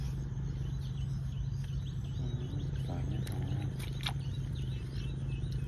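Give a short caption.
Outdoor ambience.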